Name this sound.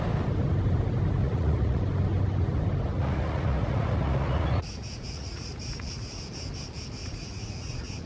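cicada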